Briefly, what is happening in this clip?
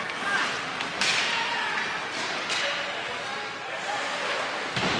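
Ice hockey game in an arena: sticks and puck knocking, with thuds and slams against the boards, under spectators' shouting throughout.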